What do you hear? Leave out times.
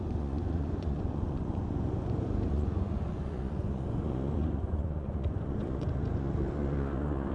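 Honda BeAT scooter riding along at a steady pace, its small single-cylinder engine running under a steady rush of road and wind noise.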